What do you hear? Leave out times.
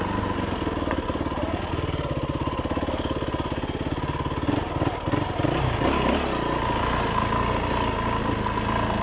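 Dirt bike engine running as the bike is ridden slowly over a rough trail, the revs rising and falling with the throttle, with occasional knocks from the bike over the ground.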